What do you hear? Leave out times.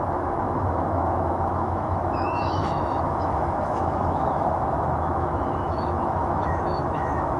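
A few short, wavering bird calls over a steady outdoor hiss.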